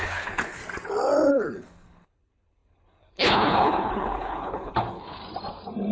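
A spud gun's brass valve blowing off under about 125 PSI: a sudden loud pop and a rush of escaping compressed air, then a man's yell. The blast and yell are heard twice, the second starting a little over three seconds in.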